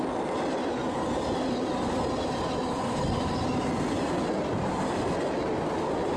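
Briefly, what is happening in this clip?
Loud freight train rolling past steadily. Railcar wheels click over the rail joints, with a steady squeal from the wheels on the rails.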